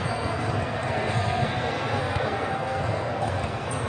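Basketball being dribbled on a hardwood gym floor, with shoes on the court and a few short high squeaks, over a steady wash of spectator chatter echoing in a large hall.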